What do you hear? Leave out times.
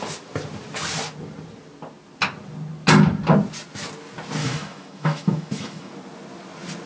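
Doors of a double-door entry opening and shutting, with a series of latch clicks and knocks.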